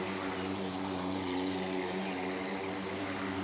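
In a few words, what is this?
car engine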